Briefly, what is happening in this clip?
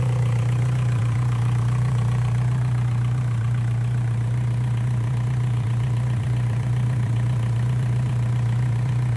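2001 Volkswagen Jetta's 1.9 L TDI four-cylinder turbodiesel (ALH) idling steadily at about 1000 rpm, with no revving.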